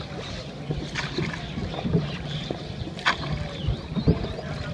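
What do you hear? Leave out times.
Boat moving on the river.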